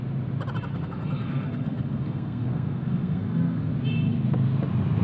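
Steady low engine hum, with a quick rattle of sharp plastic clicks about half a second in and single clicks near the end as a stiff plastic body panel on a Honda Click 150i scooter is pried at.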